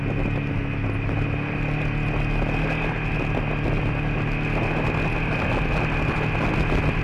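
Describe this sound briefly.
A vehicle driving steadily along a gravel road: engine running at cruising speed, its pitch shifting a few times, over continuous tyre-on-gravel and wind noise, with a steady high whine.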